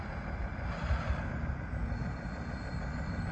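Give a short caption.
Radio-controlled DXR2 model bulldozer pushing a heap of gravel: a steady whine from its drive motors and gearboxes over the crunch and scrape of stones rolling in front of the blade and under the tracks.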